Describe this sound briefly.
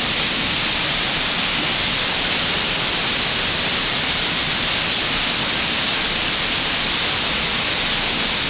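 Floodwater of a swollen, muddy brook pouring over a weir: a loud, steady rush of water.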